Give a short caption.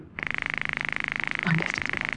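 Telephone ringing signal heard through the receiver.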